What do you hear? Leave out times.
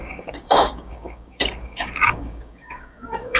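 Noodle soup being eaten with spoons and forks: scattered clinks and scrapes of metal cutlery against bowls, with slurping and chewing between them.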